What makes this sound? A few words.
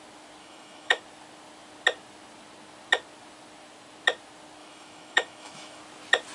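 trainer beeper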